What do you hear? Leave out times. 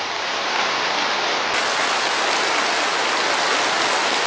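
Applause from a large crowd.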